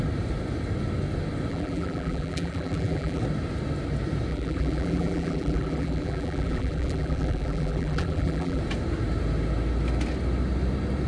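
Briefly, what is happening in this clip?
Steady rumble of a road vehicle driving.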